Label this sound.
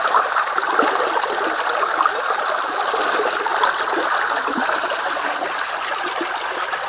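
flowing water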